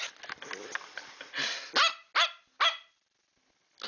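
Staffordshire bull terrier giving three short barks about half a second apart, each falling in pitch, starting about two seconds in, after a couple of seconds of noisy rustling close to the microphone.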